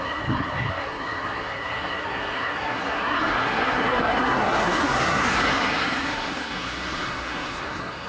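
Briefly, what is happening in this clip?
Dutch level-crossing warning bells ringing steadily while the half-barriers rise.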